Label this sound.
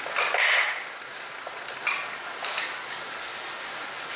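Nerf gun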